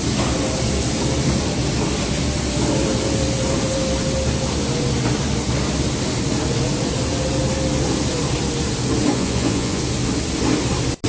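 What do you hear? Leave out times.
Steady hiss of airless spray painting, primer being sprayed onto a steel ship hull, over machinery running with a faint hum that wavers slightly in pitch.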